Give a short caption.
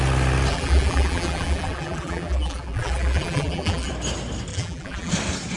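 Mahindra 475 DI tractor's diesel engine running loud and steady under load with a trolley full of red mud.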